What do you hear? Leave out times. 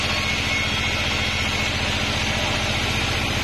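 Bandsaw sawmill running steadily as its band blade rips a kapok (randu) log fed along the carriage: a constant machine hum under a steady higher sawing whine.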